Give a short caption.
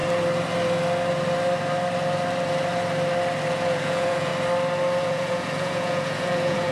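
Farmall tractor engine running steadily under load, driving a pull-type forage harvester chopping standing corn. The engine and the chopper make one continuous drone with a steady pitch that hardly changes.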